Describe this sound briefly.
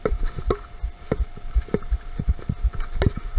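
Mountain bike rattling down a rough, rocky trail.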